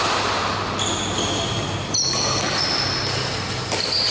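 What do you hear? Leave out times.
Badminton doubles rally.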